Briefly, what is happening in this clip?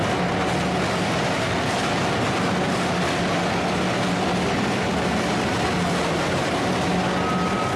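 Lindner 95DK mobile shredder, powered by a Cat C18 diesel, running under load while shredding wooden telephone poles: a loud, continuous engine drone under a grinding din.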